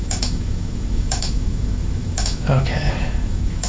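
Computer mouse clicking: four quick pairs of faint clicks, about a second apart, over a quiet room hum.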